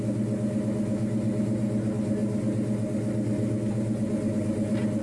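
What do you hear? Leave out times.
Pontiac GTO Judge V8 idling through its dual exhaust, a steady loping rumble from the tailpipes that pulses evenly.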